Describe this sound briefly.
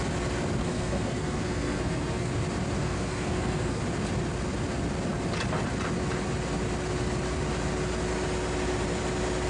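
Truxor DM 5000 amphibious tool carrier's engine running steadily at idle, with a steady hum.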